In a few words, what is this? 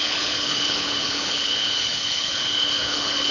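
sander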